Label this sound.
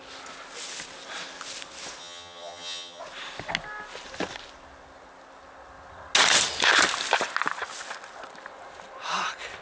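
shotgun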